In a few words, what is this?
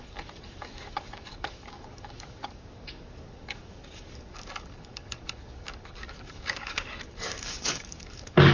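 hand tool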